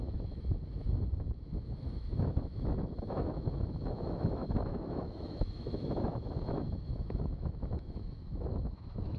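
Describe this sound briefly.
Wind buffeting an action camera's microphone in gusts.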